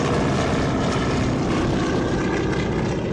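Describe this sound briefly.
North American T-6 Harvard's nine-cylinder Pratt & Whitney R-1340 radial engine and propeller, running loud in a low flypast.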